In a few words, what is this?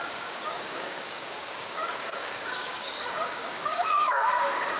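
dog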